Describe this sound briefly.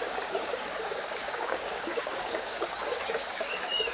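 A jungle river babbling and trickling steadily, with short high chirps now and then.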